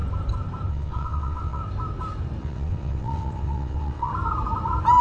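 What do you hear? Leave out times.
Zebra dove (perkutut) cooing: a few soft coos.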